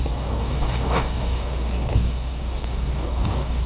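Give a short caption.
Plastic Lego plates and bricks clicking as they are handled and pressed together, irregular sharp clicks with a few louder snaps, over a low steady hum.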